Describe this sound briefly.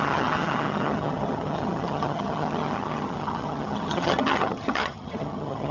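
A car driving along a dirt road.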